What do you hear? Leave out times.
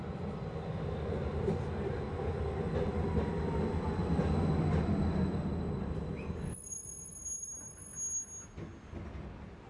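Low-floor electric tram running by on street track: wheel rumble and running noise swell and fade, with some wheel squeal.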